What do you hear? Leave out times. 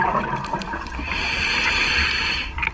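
Scuba regulator breathing underwater: a hiss on each inhalation.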